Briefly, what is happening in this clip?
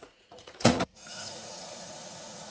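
Knocks of a jug handled at a kitchen sink.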